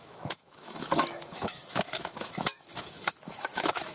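Digging in stony soil: irregular scrapes and sharp clinks of tools against stones and earth.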